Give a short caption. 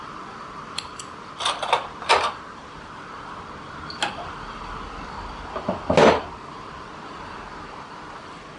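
Scattered light metallic clicks and taps from a Brother knitting machine's needle bed and gate pegs as the last row is bound off with a hand tool and the knitted piece is handled and lifted off the pegs.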